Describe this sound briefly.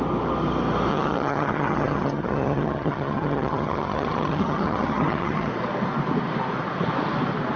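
Twin-engine turboprop military transport on the runway.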